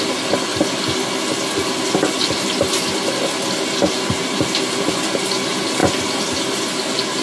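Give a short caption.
A steady rushing background noise.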